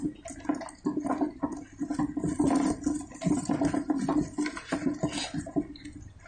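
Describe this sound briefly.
Djungarian hamsters gnawing and scrabbling at a nut on a plastic cage floor: faint, irregular small clicks and scratches, with a few soft low thumps and a steady low hum underneath.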